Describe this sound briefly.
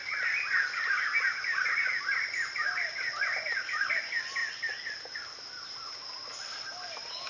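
Birds chirping in long runs of rapid, repeated notes over a steady high-pitched tone.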